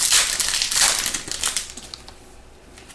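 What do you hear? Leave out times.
Foil wrapper of a Panini Totally Certified football card pack crinkling and tearing as it is ripped open and the cards slid out.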